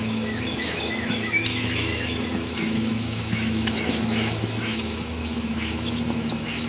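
Small birds chirping and twittering in quick repeated calls, over a steady low hum.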